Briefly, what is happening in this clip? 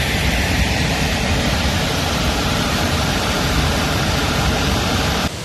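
Rushing water of the Manitou River's falls and rapids, a steady loud hiss with a deep rumble underneath.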